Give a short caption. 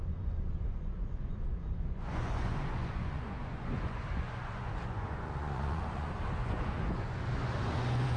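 Outdoor waterfront ambience across several short clips: wind rushing on the microphone and road traffic noise.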